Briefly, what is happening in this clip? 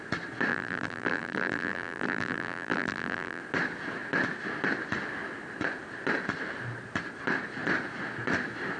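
Aerial firework shells bursting: clusters of sharp bangs with echoing tails.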